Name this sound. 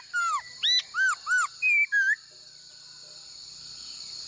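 laughingthrush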